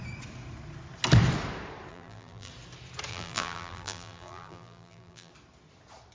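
A house door handled: a loud thud about a second in, then a few lighter clicks and knocks.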